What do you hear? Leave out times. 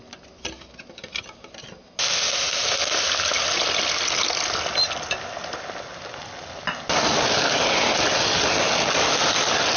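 Beef strips and bell peppers sizzling in a thick soy sauce glaze in a pan while a silicone spatula stirs them. After a quiet start with a few small clicks.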